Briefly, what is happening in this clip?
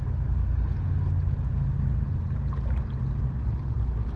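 Fast-flowing river water running as a steady low rumble.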